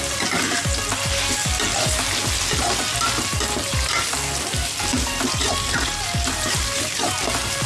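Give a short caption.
Metal spatula stirring sliced carrots and onion in a wok of hot oil, knocking and scraping against the pan over a steady frying sizzle.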